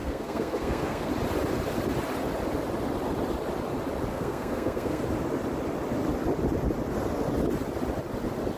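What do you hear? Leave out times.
Small sea waves washing up over wet sand and breaking around rocks.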